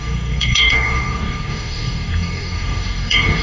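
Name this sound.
chime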